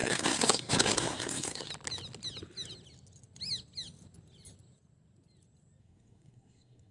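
Handling of gold-plated jewellery over a box of plastic-bagged pieces: rustling of plastic and packing with light jangling of metal for about three seconds. Then come a few short, high chirps, and it falls almost quiet.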